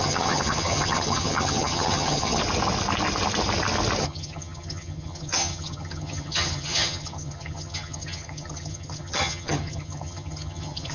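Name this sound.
simmering curry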